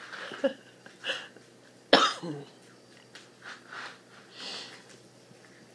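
A person coughs once, sharply, about halfway through, with a few quieter short noises around it.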